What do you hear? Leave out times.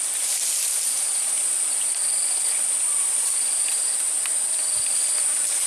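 Steady high-pitched buzzing of insects.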